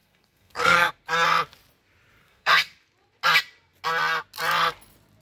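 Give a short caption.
Chinese geese honking: about ten loud, nasal honks, most of them in quick pairs, with short pauses between.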